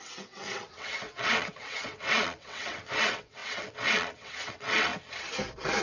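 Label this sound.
hand saw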